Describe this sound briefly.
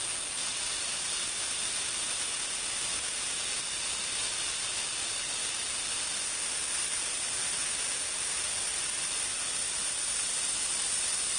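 Compressed air hissing steadily as it is let out of the compressor's tank to drop the pressure.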